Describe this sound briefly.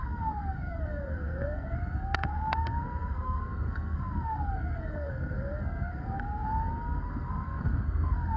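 Fire engine siren wailing, heard from inside the cab over the truck's engine rumble.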